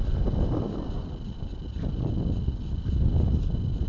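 Wind buffeting the microphone in uneven gusts, with a faint steady high whine underneath.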